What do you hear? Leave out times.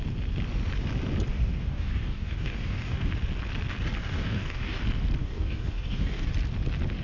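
Wind buffeting the microphone of a camera on a moving mountain bike, with the steady rush of the tyres rolling over the trail.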